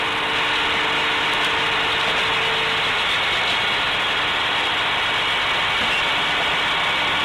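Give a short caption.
Labrie Minimax garbage truck's engine running steadily.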